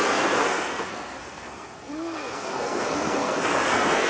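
Small sea waves washing onto the shore: a hissing rush of surf that swells, eases about two seconds in, and builds again.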